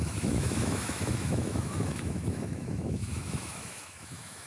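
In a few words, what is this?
wind and waves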